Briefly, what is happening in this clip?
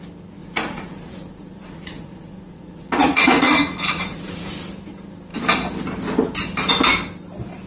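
Dishes and cutlery being washed by hand in a stainless steel sink: a few light clinks.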